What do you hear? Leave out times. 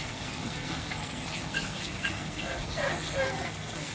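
Patterdale terrier puppies at play.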